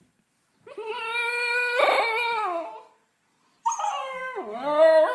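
Husky pup crying in long howls to be let into the house. One drawn-out howl holds steady and then falls away. After a short pause a second, wavering howl dips and rises in pitch.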